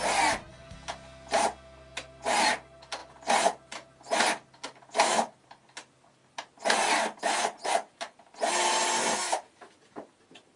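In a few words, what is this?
power drill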